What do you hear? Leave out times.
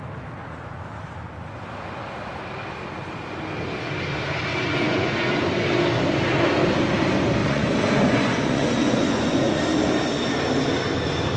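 Boeing 747 four-engine jet climbing out at takeoff power.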